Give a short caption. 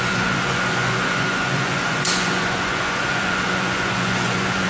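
Steady hum and whirr of a wall-mounted oscillating electric fan, with a thin steady high tone.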